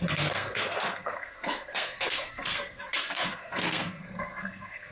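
Plastic packet of black raisins handled and shaken over the cooking pot: a quick, uneven run of about ten sharp crinkles and taps, stopping about four seconds in.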